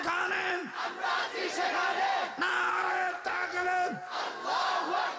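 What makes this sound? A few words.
man crying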